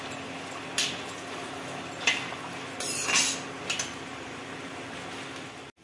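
Diced potatoes sizzling steadily in hot oil in a kadhai, with a metal slotted spoon clinking and scraping against the pan about four times as they are stirred.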